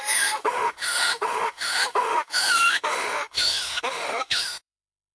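A run of about a dozen short, breathy vocal bursts, two or three a second, that cuts off suddenly about four and a half seconds in.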